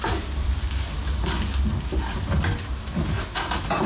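Wooden spatula stirring scrambled eggs in a frying pan: a handful of separate scrapes and taps against the pan over a faint frying sizzle.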